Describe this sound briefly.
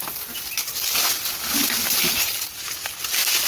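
Dry coconut palm fronds and fibrous leaf-base sheaths rustling and crackling in irregular bursts as a climber grips and works among them in the crown.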